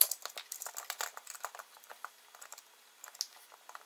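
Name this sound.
wire handling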